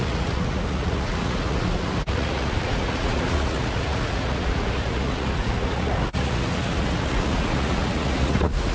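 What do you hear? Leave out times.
Whitewater roaring through a narrow bedrock slot, close to the microphone, a loud steady rush with two very brief dropouts.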